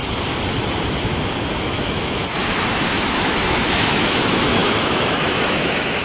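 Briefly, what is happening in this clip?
Sea surf on a sandy beach: small waves breaking and foam washing over the sand in a continuous rushing noise.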